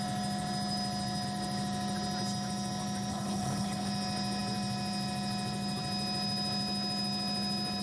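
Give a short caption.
Turbine helicopter heard from inside its cabin in flight.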